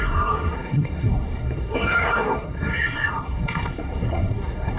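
A cat meowing three times: two calls that rise and fall in pitch, with a steady, level one between them. A short sharp click about three and a half seconds in.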